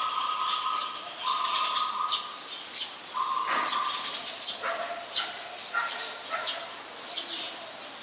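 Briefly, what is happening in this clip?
Eurasian tree sparrows chirping.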